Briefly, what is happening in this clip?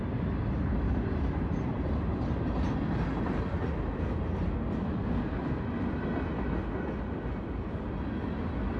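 Freight cars rolling past at close range: a steady, loud rumble and clatter of steel wheels on the rails.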